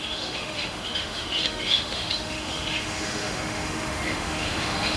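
A warbler in the reeds singing a rapid, chattering run of short, varied notes, busiest in the first three seconds, over a low rumble that slowly grows louder.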